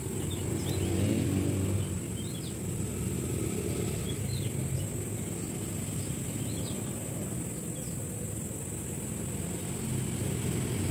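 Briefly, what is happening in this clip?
Outdoor background: a steady low rumble, with a thin steady high-pitched tone and faint scattered bird chirps.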